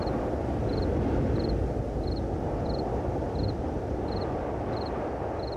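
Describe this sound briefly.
Sound-designed sci-fi spaceship ambience: a steady low engine-like drone.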